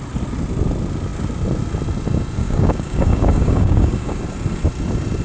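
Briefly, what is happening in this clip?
Motorcycle running as it is ridden.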